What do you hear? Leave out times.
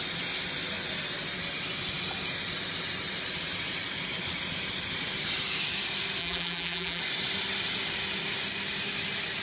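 CNC plasma cutting torch running with a loud, steady hiss as it cuts through plate.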